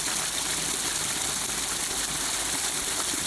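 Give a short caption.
Creek water rushing steadily over a small waterfall, an even, unbroken hiss and splash.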